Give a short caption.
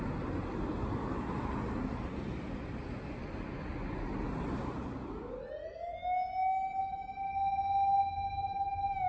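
Fire engine sirens: first a single wailing tone that holds.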